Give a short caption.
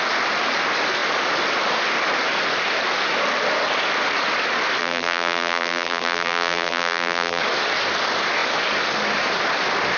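Large concert-hall audience applauding steadily, an unbroken, even wash of clapping that neither builds nor dies away.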